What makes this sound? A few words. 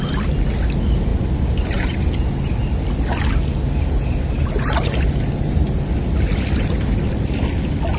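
engine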